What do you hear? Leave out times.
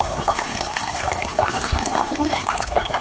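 Water running in a thin stream from a bamboo spout and splashing into a full stone water basin.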